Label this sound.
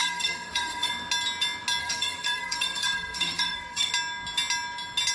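crossing bell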